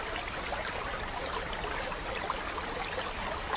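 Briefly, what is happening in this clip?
Stream babbling steadily: an even rush of running water flecked with many small splashes and trickles, with no let-up.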